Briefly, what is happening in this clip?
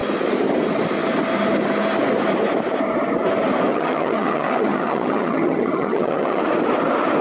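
Airliner passing close by.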